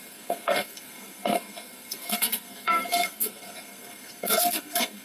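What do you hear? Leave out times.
Spoon scraping and tapping a steel plate while fried fish pieces slide off it into a clay pot of curry: faint, scattered light clinks.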